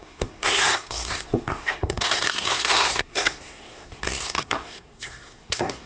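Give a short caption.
Close-up paper-craft sounds: steel scissors snipping paper and paper being torn and handled, in short scratchy bursts with quieter pauses between.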